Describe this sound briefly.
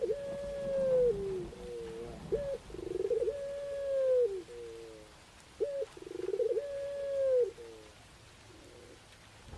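Ringneck dove (puter) cooing in repeated arched phrases, each rising and falling, over steady rain.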